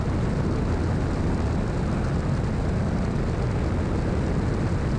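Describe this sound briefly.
Beechcraft Bonanza S35 in a climb, its six-cylinder engine and propeller giving a steady drone, heard from under the wing mixed with loud rushing airflow over the microphone.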